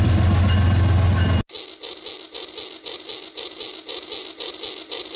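Battery-powered toy train running along plastic track: a steady low hum with a faint whine, cutting off abruptly about one and a half seconds in. A quieter, even rattle of about four beats a second follows.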